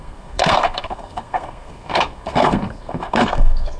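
Irregular sharp clacks and knocks of hand tools and hard engine parts as the last bolt holding a plastic rocker cover on a 2.0L Duratec engine is undone: about five separate clacks, the loudest near the end.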